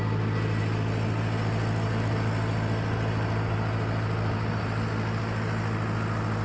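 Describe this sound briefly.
Farm tractor's engine running at a steady, even speed while pulling a plough, a constant low note with no change in pitch.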